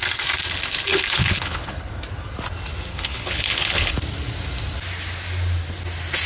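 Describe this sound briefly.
Oil sizzling in a hot non-stick flat pan as a paratha is laid in and turned with tongs.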